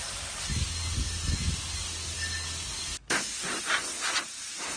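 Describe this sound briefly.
High-pressure water spray hissing steadily as it blasts paint off metal transformer end covers.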